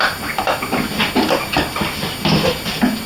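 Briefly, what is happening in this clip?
Border collie puppy chewing and gnawing a yellow rubber toy bird.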